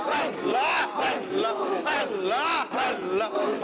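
Zikr chanting: a crowd of men repeating "Allah" together in loud, rhythmic calls. Each call rises and falls in pitch, with one amplified voice leading.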